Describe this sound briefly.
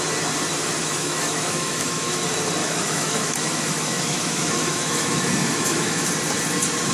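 Automatic car wash heard from inside the car.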